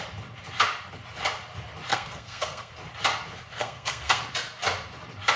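A steady series of short, light knocks, about three every two seconds, over a faint low hum.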